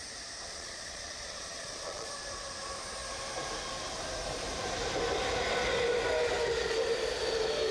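Tokyu 3000 series electric train approaching, its motors whining in several tones that slowly fall in pitch. It grows steadily louder and is loudest over the second half as the train draws near.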